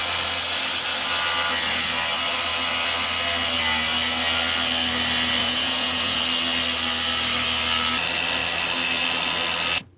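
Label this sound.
power cutter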